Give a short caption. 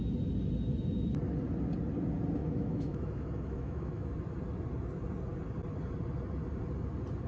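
Steady low rumble of cabin noise inside an Airbus A321 in flight, the drone of its jet engines and the rush of air past the fuselage.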